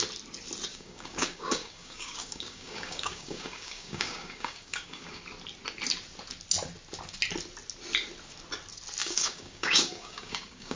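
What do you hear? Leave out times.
Close-miked eating sounds: fresh strawberries being bitten and chewed, wet and juicy, mixed with sips and swallows of juice from a glass.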